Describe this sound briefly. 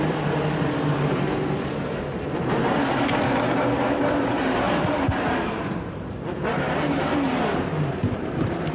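Several mini stock dirt-track race cars' engines running and revving, their pitch rising and falling as they pass.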